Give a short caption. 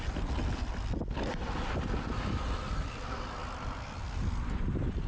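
Wind buffeting the microphone over the rolling tyre noise and clatter of a mountain bike riding a dirt trail, with frequent short knocks from bumps.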